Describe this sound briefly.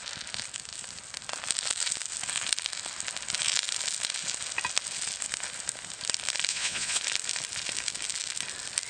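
Halved shallots sizzling in a cast iron skillet over a wood fire, a steady frying hiss with scattered small pops and crackles.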